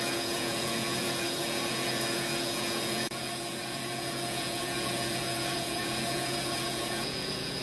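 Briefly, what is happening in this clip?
Vertical CNC lathe turning a cast-iron turbo compressor housing under flood coolant: a steady machine hum with several held whining tones over the hiss and splash of coolant.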